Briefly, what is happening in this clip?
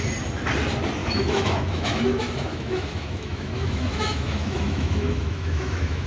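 Freight train of covered hopper wagons rolling past close by: a steady low rumble of the wagons.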